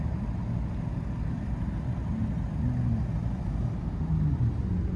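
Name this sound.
car engine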